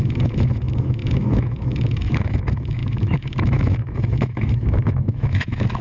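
Speedboat engine running at high speed under a loud, steady roar of wind and water rushing past the open cockpit, with wind buffeting the microphone. The noise rises in the highs near the end as the boat hits a wave and spray crashes over it.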